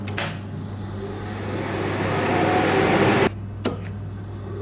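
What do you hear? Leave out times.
Steady electrical hum and fan noise from a Fanuc AC spindle servo unit test rig, broken by several sharp switch or relay clicks.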